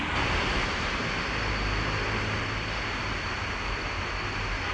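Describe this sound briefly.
Busy city road traffic: engines of trucks, cars and motorcycles running as they pass, a steady mix of engine rumble and tyre noise.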